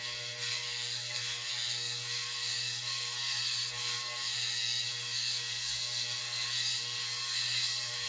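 Electric hair trimmer buzzing steadily as it edges the hairline at the temple and sideburn.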